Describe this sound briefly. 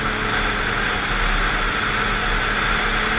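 Snowmobile engine running as the sled travels along the trail.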